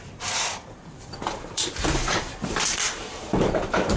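Hotel room door pushed open with a brief swish, then a quick series of sharp clicks and knocks, some with a dull thump, as someone enters the room.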